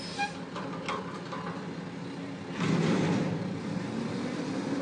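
Garbage truck engine running, getting louder about three seconds in with a burst of noise, then staying louder as the truck moves off.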